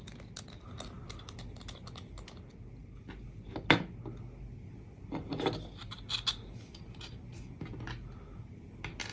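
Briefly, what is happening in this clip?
Small clicks, taps and scratches of 3D-printed plastic parts being handled and screwed together with a precision screwdriver, with several sharper knocks scattered through.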